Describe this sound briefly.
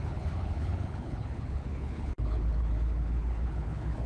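Road traffic: a box truck's diesel engine rumbling past amid motorbikes, a steady low engine rumble over tyre and road noise.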